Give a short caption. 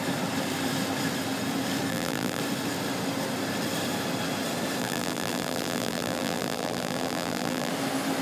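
Forage harvester chopping maize, with tractor and tracked-machine diesel engines running alongside: a steady, heavy machinery noise with a constant hum.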